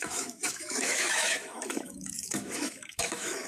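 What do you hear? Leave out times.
Metal ladle stirring and scraping against a large metal pot of chicken korma, with repeated clinks and scrapes over a steady sizzle and wet sloshing as yogurt and korma masala are mixed into the hot chicken.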